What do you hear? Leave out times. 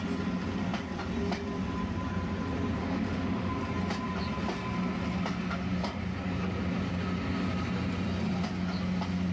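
Passenger coaches of a charter train rolling past, their wheels clicking and rumbling over the rail joints.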